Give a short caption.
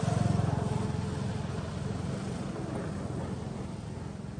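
A motor vehicle passing.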